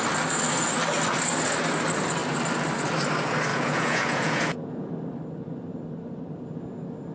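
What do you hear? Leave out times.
Steady low hum of a tuna fishing boat's engines and deck machinery.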